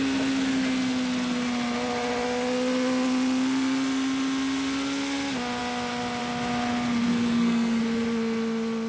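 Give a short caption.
Onboard sound of a Suzuki GSX-R1000 K5 superbike's inline-four engine running hard over wind rush.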